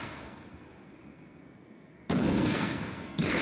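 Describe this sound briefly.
Aerial fireworks shells bursting overhead.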